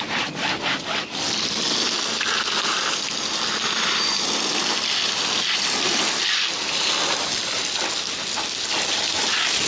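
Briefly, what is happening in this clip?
Soapy towel scrubbing and wiping a plastic kayak deck and its rubber mats in uneven strokes.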